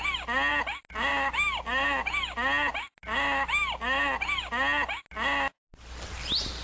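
Donkey braying: a run of loud honking calls, each rising and falling in pitch, about three a second, in bouts with short breaks. About five and a half seconds in it gives way to water sloshing and one short rising squeal of an orca.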